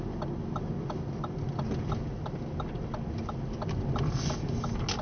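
Steady road and engine rumble inside a moving car, with an even clicking about three times a second over it. A brief rush of hissing noise comes about four seconds in.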